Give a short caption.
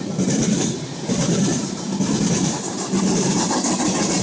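Freight cars of a long train passing at speed: steel wheels rumbling on the rail and pounding over a switch frog in a fast, even clatter.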